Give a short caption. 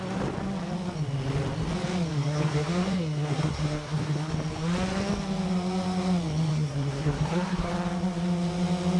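Blade 350QX quadcopter's four brushless motors and propellers, heard up close from the onboard camera, running in flight with a steady hum whose pitch rises and dips repeatedly as the throttle changes.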